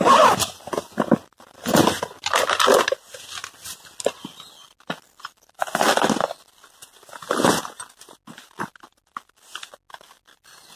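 A rucksack being rummaged through: several short bursts of rustling, scraping and tearing-like zip noise, the loudest about two and a half seconds in, then only scattered small clicks and knocks.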